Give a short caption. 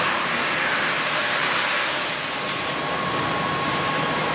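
Hardwood sawmill headrig line running: loud, steady machinery noise from the log carriage, log deck and band saw, with a steady high whine running through it.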